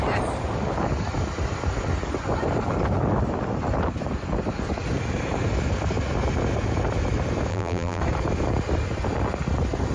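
Wind buffeting the microphone of a phone held up on a moving motorbike: a loud, gusty rush that swells and dips, with road and bike noise underneath.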